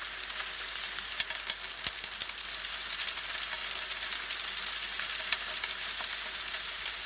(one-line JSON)
{"title": "Maasvlakte, Maasvlakte Rotterdam, Niederlande - pipeline transporting sand", "date": "2013-04-17 17:45:00", "description": "two akg 411p contact mics on pipe.", "latitude": "51.93", "longitude": "4.04", "altitude": "4", "timezone": "Europe/Amsterdam"}